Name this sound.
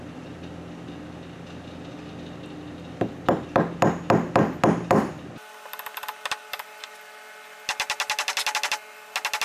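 hammer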